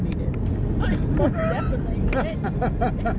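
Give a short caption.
Steady rumble of a moving car heard from inside the cabin.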